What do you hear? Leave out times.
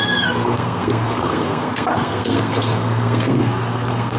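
Kittens scuffling and wrestling on a concrete floor: scattered light taps and scratches.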